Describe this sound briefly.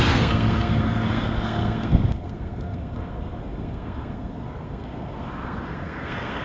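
Vehicles passing on a road.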